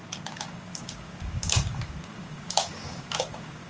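Cardboard box and moulded plastic packaging handled as a bulb-shaped security camera is lifted out: a scatter of short clicks and rustles, the three loudest in the second half.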